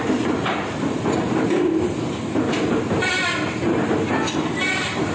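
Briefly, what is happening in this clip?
Workshop machinery running: a steady mechanical rumble with passes of rhythmic metallic rattling.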